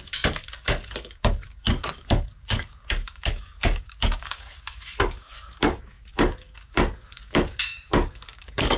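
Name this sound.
impacts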